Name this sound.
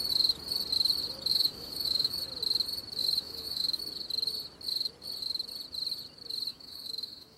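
cricket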